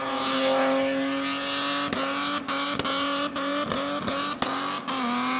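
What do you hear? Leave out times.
Ford Barra 4.0-litre straight-six in a Falcon ute held at high revs through a burnout, the rear tyres spinning and squealing. The revs sag and climb back a couple of times, and sharp cracks punctuate the engine note.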